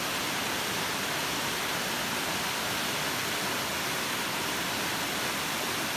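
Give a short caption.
The Nisqually River rushing steadily below a wooden suspension bridge, with rain falling, as one even wash of water noise.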